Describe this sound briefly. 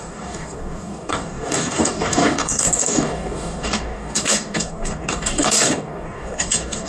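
Irregular light clicks and taps of fingers handling tiny metal lighter parts.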